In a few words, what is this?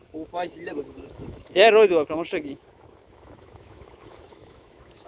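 voice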